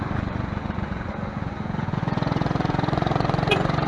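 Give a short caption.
Motorcycle running under way in traffic, its engine note mixed with wind rush, starting suddenly after a short quiet stretch.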